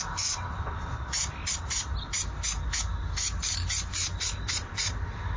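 Aerosol can of orange touch-up paint hissing in short, quick squirts, about three a second, with a couple of brief pauses.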